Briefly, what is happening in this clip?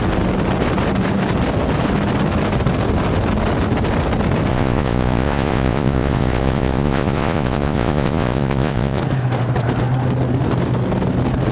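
Caterham Seven race car's four-cylinder engine running hard, with heavy wind noise on the roll-bar microphone.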